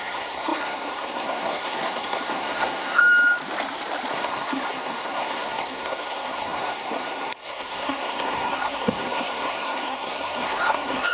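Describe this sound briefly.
Fast-flowing stream rushing and splashing steadily. A few short high squeaks cut through.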